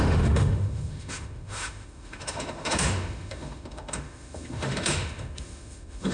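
Metal-on-metal clanks from a steel driveshaft being set in a bench vise and clamped up: one heavy clank at the start that rings on briefly, then sharp single knocks about three and five seconds in, with lighter handling noises between.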